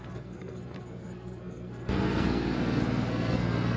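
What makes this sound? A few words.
engine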